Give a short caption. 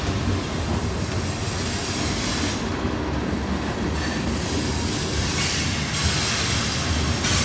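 Freight train cars rolling past on a curve: steady rumble and clatter of steel wheels on the rails, with wheel squeal at times.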